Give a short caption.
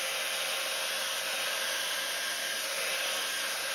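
Hair dryer running steadily with a constant motor whine, blowing wet acrylic paint across the canvas in a Dutch pour.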